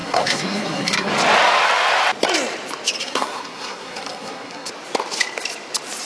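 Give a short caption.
Tennis rally on a hard court.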